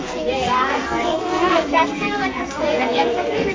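Classroom chatter: many children's voices talking over one another, with no single voice standing out.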